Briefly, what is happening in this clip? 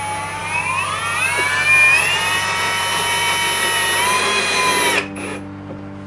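Ryobi cordless drill/driver driving a screw through a soft pine drawer box.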